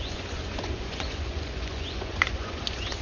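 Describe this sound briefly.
Woodland ambience: small birds give short chirps again and again over a steady low rumble, with a few sharp clicks and rustles from footsteps through the undergrowth.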